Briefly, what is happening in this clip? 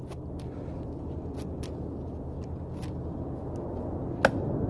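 Knife blade carving a small piece of wood, heard as a few sparse scraping clicks over a steady low background rumble.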